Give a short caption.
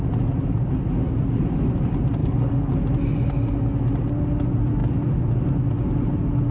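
Jeep Wrangler driving on the road, heard from inside the cabin: a steady low rumble of engine and road noise.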